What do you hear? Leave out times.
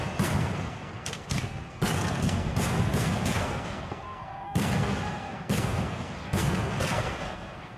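Aerial fireworks shells bursting in quick succession.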